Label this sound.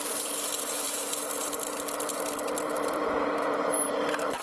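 RC model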